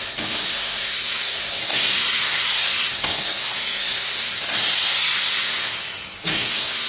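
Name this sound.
pneumatic mortiser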